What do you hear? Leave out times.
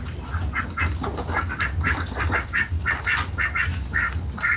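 Goat kids calling: a run of short, quiet squeaky calls.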